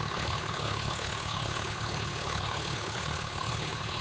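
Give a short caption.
Sonalika 750 tractor's diesel engine running steadily while pulling a tined plough through the soil.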